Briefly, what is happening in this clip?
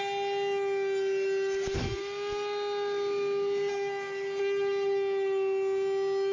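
Handheld wood router running at a steady high whine, its flush-trim pattern bit trimming the edge of glued-up plywood back to a template.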